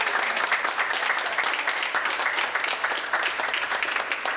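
Small audience applauding: many hand claps close together, with one person clapping right next to the microphone.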